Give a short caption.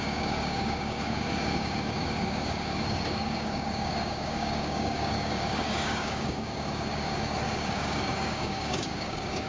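Auto-rickshaw's small engine running steadily under way, heard from inside the open-sided cab along with road and wind noise.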